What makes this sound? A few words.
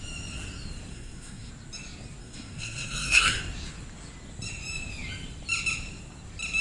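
bird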